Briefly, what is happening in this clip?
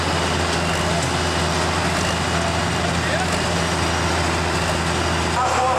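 A Case pulling tractor's diesel engine runs hard under load as it drags the weight sled.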